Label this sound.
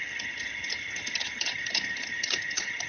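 screwdriver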